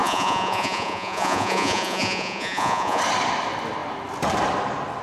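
Racquetball rally: the ball is struck by racquets and hits the court walls, with sharp echoing cracks about four times, roughly a second and a half apart.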